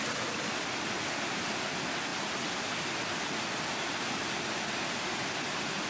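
Steady, even rush of flowing water, like a stream running close by, at a constant level throughout.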